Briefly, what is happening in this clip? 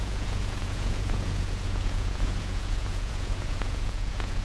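Steady hiss and low hum of an old film soundtrack.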